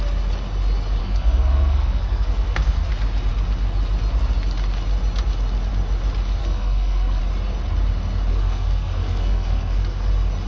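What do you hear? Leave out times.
Heavy logging machine's diesel engine running steadily at a low rumble, with a few faint sharp clicks now and then.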